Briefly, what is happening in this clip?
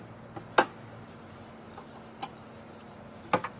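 Irregular sharp metallic clicks and taps of hand work on a golf cart's carburetor and throttle linkage.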